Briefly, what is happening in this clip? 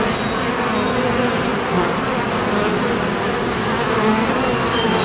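Many honeybees buzzing steadily at a hive entrance.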